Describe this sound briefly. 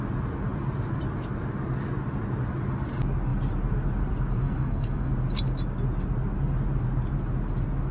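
Steady airliner cabin noise of an Airbus A380 in flight: a loud, even rush with a low hum underneath, and a few light clicks on top.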